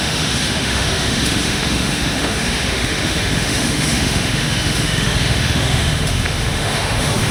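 Motorcycle engines of passing street traffic running, the rumble growing louder toward the end, over a steady hiss from battered fritters frying in a wok of hot oil.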